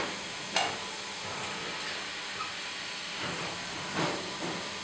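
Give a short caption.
Sawmill machinery running steadily: a Fimaksan hydraulic vertical band saw and automatic log carriage.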